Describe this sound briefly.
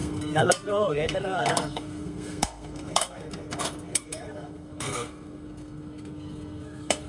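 Clinks and knocks of hand tools against a steel sand-casting flask, with sand being scraped and brushed off the mould. The knocks come irregularly over a steady hum.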